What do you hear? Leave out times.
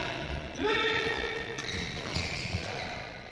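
Badminton rally.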